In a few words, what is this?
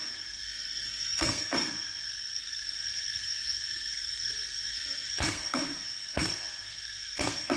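paintball gun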